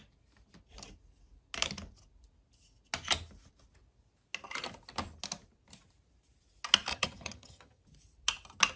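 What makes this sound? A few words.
plastic blocks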